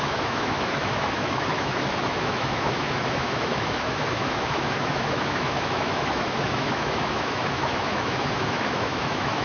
種瓜坑溪, 埔里鎮桃米里, Taiwan - Stream sound
Stream sound
Zoom H2n MS+XY
Puli Township, Nantou County, Taiwan